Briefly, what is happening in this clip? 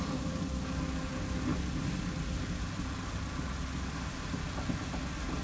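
A low, steady rumble from the soundtrack of a video being played out.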